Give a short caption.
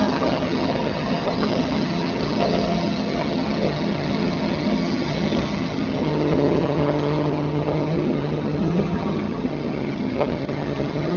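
Segway x2 off-road transporter's electric drive whining as it is ridden, the pitch rising and falling with the changes in speed, over a steady rough rumble.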